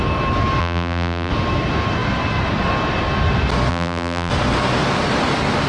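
Steady rumbling outdoor background noise with faint, broken whining tones. About three and a half seconds in it changes abruptly to a brighter, even hiss.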